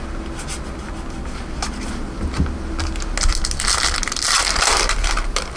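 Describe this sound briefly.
Foil trading-card packs being torn open and their wrappers crinkled.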